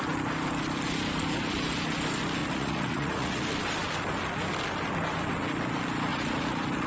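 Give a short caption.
Small motorcycle engine running steadily at riding speed, with rushing wind and tyre noise on a gravel road.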